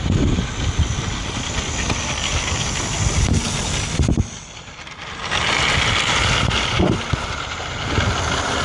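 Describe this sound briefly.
Wind buffeting the microphone in a low, uneven rumble, with several sharp clicks scattered through it.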